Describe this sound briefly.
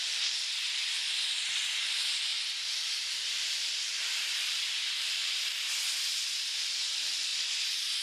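C56 steam locomotive venting steam from its open cylinder drain cocks: a loud, steady hiss that starts abruptly and holds level.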